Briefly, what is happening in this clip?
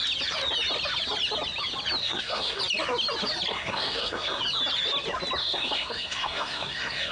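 A flock of chickens clucking and calling continuously, with a few louder sharp sounds scattered through.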